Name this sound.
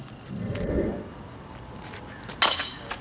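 softball bat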